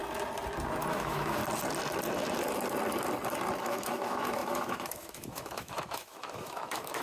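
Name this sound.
marble run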